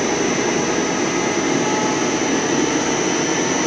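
CNC lathe running a facing pass, its spindle turning the chucked bar stock at speed: a steady mechanical hum and hiss with a thin, high, steady whine.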